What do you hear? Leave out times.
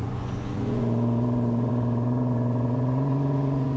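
Car engine pulling steadily while driving, its note slowly rising and falling with road speed.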